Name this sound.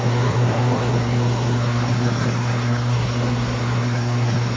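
hum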